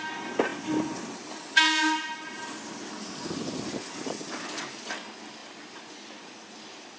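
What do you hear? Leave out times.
Air horn on the T.M.E.R.&L. Co. electric car D23 sounding single-note blasts.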